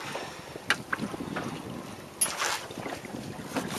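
Wind on the microphone in a small open boat, with a few light knocks about a second in and a brief rustle a little past halfway as a caught smooth-hound shark is handled.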